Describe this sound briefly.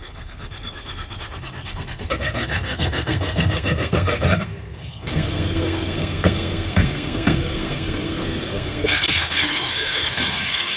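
Electric bench grinder grinding a forged steel cleaver blade.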